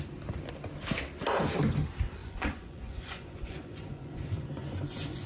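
A few short knocks and clatters of containers and a drawer being moved about inside an open refrigerator, the loudest about one and a half seconds in.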